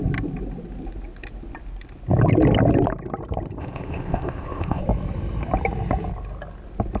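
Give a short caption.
Scuba diver breathing through a regulator underwater.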